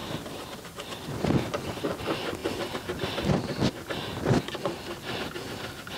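Small screwdriver turning screws into an aluminium frame, with a few short clicks and light scrapes of the tool in the screw heads and the frame being handled.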